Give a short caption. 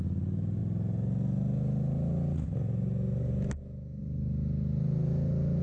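Motorcycle engine under way, pulling up through the gears and easing off again, its pitch rising and falling several times, with a few brief clicks.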